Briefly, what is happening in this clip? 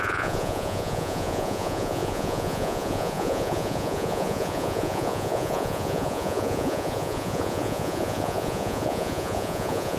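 Frogs calling.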